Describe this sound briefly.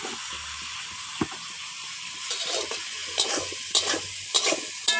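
Metal spatula stirring and scraping potatoes and tomatoes frying in a metal kadai, over a steady sizzle.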